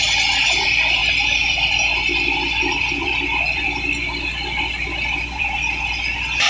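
Tractor-driven wheat thresher running while threshing, a steady dense whirring of its drum, fan and belt drive. The noise gets abruptly louder about six and a half seconds in.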